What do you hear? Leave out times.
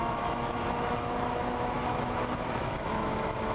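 Lotus Exige S engine pulling hard under full throttle, heard from inside the cabin over road and wind noise.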